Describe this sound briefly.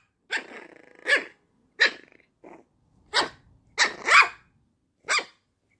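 A small long-haired puppy yapping: a quick, uneven string of some twenty short, sharp barks.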